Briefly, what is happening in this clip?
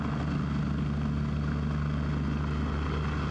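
Kawasaki BK117 twin-turbine helicopter running close by as it hover-taxis low across the airfield, a loud steady engine-and-rotor sound with held low tones.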